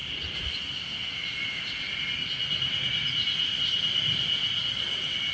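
A steady, continuous chorus of insects in summer forest, one unbroken high drone with a few faint higher calls over it. A brief low thump comes just after the start.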